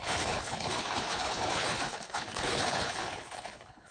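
Packaging crinkling and rustling as hands dig through a bag of jewelry, dying away near the end.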